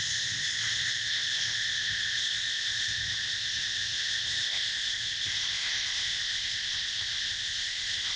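Steady, high-pitched drone of an insect chorus, unbroken and even in level.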